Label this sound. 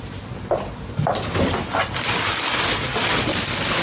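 plastic wrapping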